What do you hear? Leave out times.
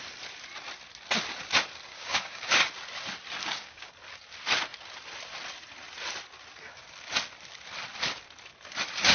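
A bag crinkling and rustling in irregular bursts as a horse plays with it.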